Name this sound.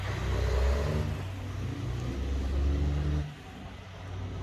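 vehicle engine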